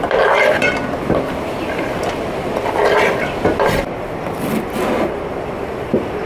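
Knife blade scraping chopped garlic off a wooden cutting board into an enamel bowl, in two spells of scraping, the second about three seconds in, with a few light knocks after.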